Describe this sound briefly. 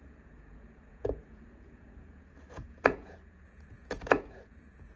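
Kitchen knife cutting through a peeled onion and knocking on a bamboo cutting board.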